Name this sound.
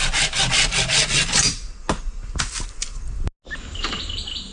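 woodworking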